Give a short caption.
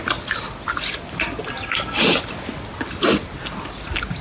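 Two people chewing and biting into chicken curry drumsticks, with irregular wet mouth smacks and soft clicks.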